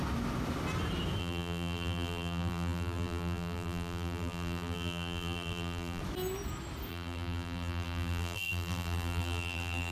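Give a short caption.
Heavy road traffic of lorries and cars with engines running, and vehicle horns honking in several spells.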